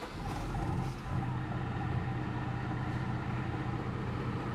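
Diesel engine of an M.A.N TGM 4x4 truck idling steadily, cutting off abruptly near the end.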